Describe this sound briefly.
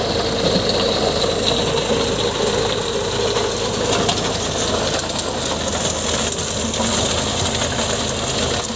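Indo Farm tractor's diesel engine running steadily under load while its rear-mounted rotary tiller churns dry soil.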